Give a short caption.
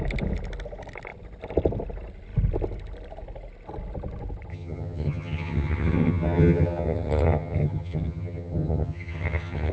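Muffled water sloshing and irregular low thumps against a kayak's hull, heard through a sealed GoPro dive housing mounted underwater beneath the moving kayak.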